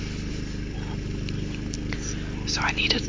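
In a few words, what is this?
whispering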